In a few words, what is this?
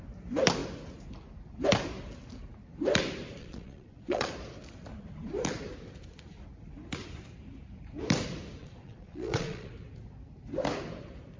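whip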